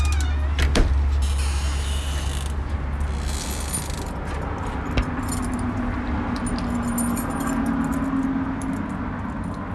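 Light metallic jingling and clinking, with sharp knocks about one and four seconds in. Low handling rumble sits under the first few seconds, and a low steady hum runs from about five to nine seconds.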